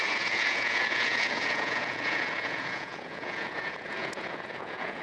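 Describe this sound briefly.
Four-engine jet transport aircraft flying low overhead.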